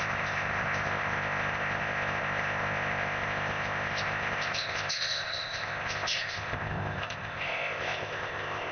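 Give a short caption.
John Deere 4600 compact tractor's diesel engine idling steadily.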